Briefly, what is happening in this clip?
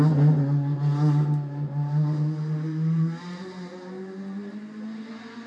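A race car's engine driving past at speed.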